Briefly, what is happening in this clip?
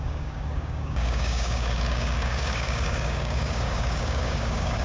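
Heavy diesel engine of a piece of antique heavy equipment running steadily.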